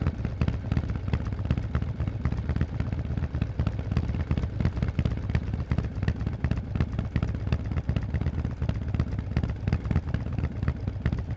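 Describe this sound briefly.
Harley-Davidson Forty-Eight's air-cooled V-twin running through Vance & Hines aftermarket exhausts, a steady stream of low, rapid exhaust pulses with no big rise or fall in revs.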